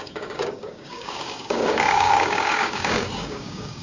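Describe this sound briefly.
Handheld battery-operated milk frother whirring as it froths milk.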